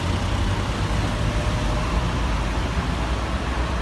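City street traffic: a steady rumble of passing cars and taxis.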